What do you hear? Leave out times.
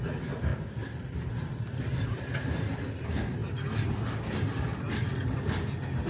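A double-stack container train of well cars rolling past with a steady low rumble. Its wheels click over the rail joints.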